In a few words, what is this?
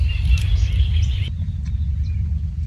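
rustling plants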